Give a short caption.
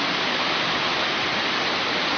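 Floodwater rushing down a street: a steady, unbroken rush of fast-flowing water.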